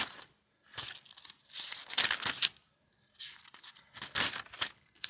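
A series of short, irregular rustling or crinkling noises with brief quiet gaps between them.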